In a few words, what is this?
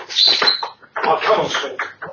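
table tennis ball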